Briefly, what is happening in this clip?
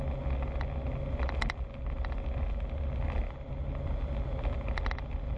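Cessna 206's six-cylinder piston engine and propeller running at takeoff power, heard from inside the cabin.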